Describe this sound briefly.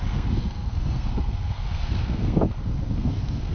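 Wind buffeting the microphone while riding: a loud, steady, low rushing rumble with no clear engine tone.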